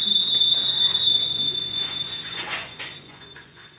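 A small bell, struck once, rings on one high note and dies away over about three seconds, with a faint low hum underneath and two soft knocks as it fades.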